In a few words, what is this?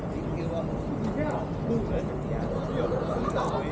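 drone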